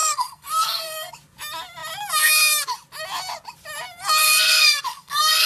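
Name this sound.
baby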